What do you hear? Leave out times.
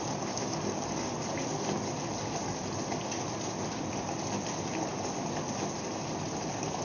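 Rainwater gushing from the broken-off end of a drainpipe and splashing onto a flooded concrete floor, with rain falling on the standing water; a steady, even splashing.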